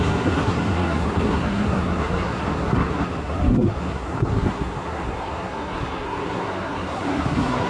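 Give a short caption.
A train passing on the line.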